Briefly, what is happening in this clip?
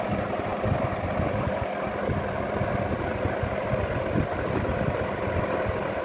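Steady background hum and low rumble, like a running machine, with no clear changes.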